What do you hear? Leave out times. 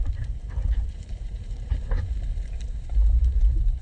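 Underwater recording from a pole-mounted camera: water moving around the camera gives a muffled low rumble that surges and eases, with a few soft knocks scattered through it.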